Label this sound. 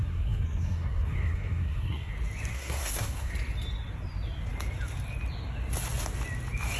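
birds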